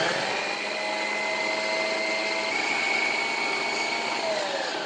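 Preethi Zodiac food processor motor chopping garlic cloves with its blade: it starts suddenly and runs loud and steady with a whine that steps up slightly about two and a half seconds in, then winds down near the end, its whine falling in pitch.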